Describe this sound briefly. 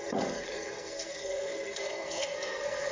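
Neopixel lightsaber's sound board playing its steady hum through the hilt speaker.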